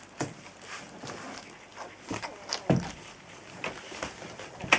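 A litter of puppies eating from a plate of food chunks: irregular wet smacking and chewing with clicks and knocks against the plate, the loudest knock near the end.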